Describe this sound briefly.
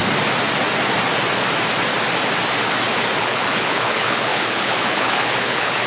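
Heavy tropical rain falling in a steady hiss.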